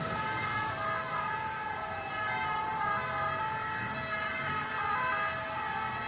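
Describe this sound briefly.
Many ambulance sirens sounding at once and overlapping: some alternate back and forth between fixed pitches, others wail in rising and falling glides, over steady traffic noise.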